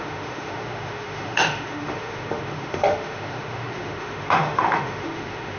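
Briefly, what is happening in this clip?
Kitchenware knocking and clinking.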